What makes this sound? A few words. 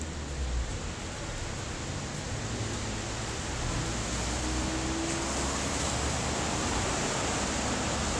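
street ambience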